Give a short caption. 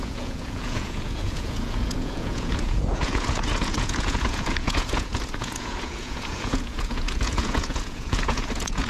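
Mountain bike descending a dirt and loose-gravel trail at speed: continuous tyre noise over stones with the bike rattling and chattering over the rough surface, and wind rumbling on the microphone.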